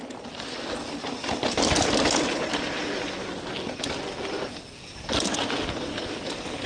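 Mountain bike ridden fast down a dirt trail, heard from a handlebar-mounted camera: tyres rolling over dirt and the bike rattling, with louder jolts about two seconds in and again about five and a half seconds in.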